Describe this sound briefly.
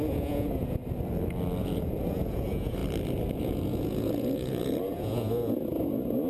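Motocross bike engine at race pace, its pitch climbing and dropping again and again as the rider works the throttle and shifts gears through the corners and straights.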